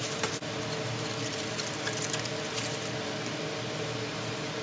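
Short scratchy hissing strokes from wet-sanding a plastic headlight lens with a sanding sponge and squirting water from a spray bottle. They stop about three seconds in, over a steady low hum.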